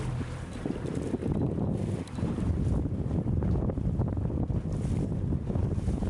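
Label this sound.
wind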